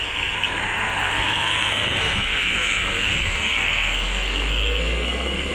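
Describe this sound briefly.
Ambulance passing on an urgent A1 run.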